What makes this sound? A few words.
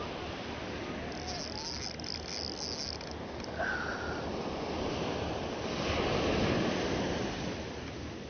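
ocean waves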